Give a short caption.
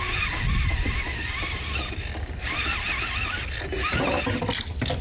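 A low steady rumble throughout.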